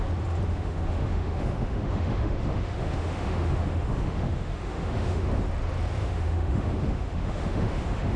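Outboard motors of a power catamaran running steadily with the boat under way, with wind buffeting the microphone and water rushing past the hull.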